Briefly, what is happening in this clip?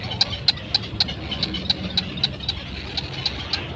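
Black-crowned night heron nestlings begging: a rapid, steady ticking chatter of sharp clicks, with a few faint short squeaky calls.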